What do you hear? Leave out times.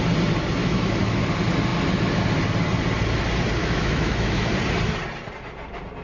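Touchless LaserWash automatic car wash gantry working over the car, heard from inside the car.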